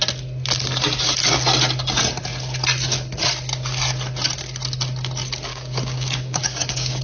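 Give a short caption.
Thin aluminium foil wrapper being peeled and crinkled by hand off a chocolate surprise egg.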